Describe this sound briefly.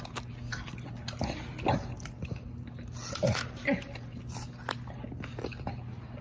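Chimpanzees chewing and crunching food, a steady run of small crunches and clicks over a low steady hum.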